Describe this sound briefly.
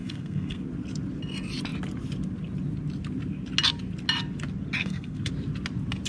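Light clinks and knocks of dishes and utensils over a steady low hum.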